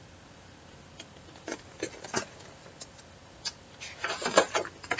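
Pages of a large picture book being handled and turned: a few light paper taps, then a burst of rustling and flapping paper about four seconds in.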